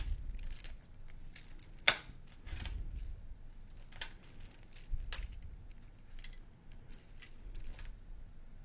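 Beads being picked up, sorted and set down by hand, giving scattered light clicks and clinks with a few soft knocks.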